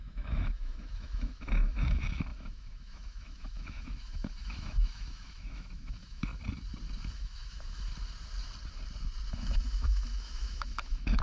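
Steady rushing noise with a low rumble, like wind across the microphone, broken by scattered clicks and knocks.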